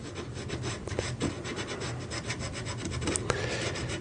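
Fine 220-grit sandpaper wrapped on a bamboo stick, scratching and rubbing in small quick strokes against carved wood as it sands deep between the petals of a carved flower. It is faint, with a few slightly sharper clicks scattered through.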